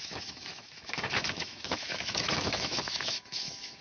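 Paper instruction sheets rustling and crackling as they are handled and shifted, in irregular bursts.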